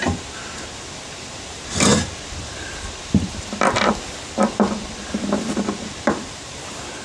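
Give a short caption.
Steel hardware clinking and knocking as bolts, washers and nuts are handled and fitted into the steel bar of a tractor tine attachment: a scattering of short, sharp clicks and knocks with quiet gaps between them.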